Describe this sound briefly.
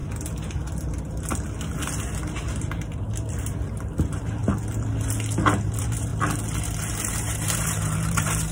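Thin plastic food-handling gloves crinkling while a plastic scraper cuts and scrapes through sticky glutinous rice cake on a plastic cutting board, with small taps and scrapes, over a faint steady low hum.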